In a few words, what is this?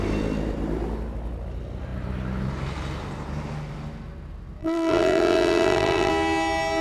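truck air horn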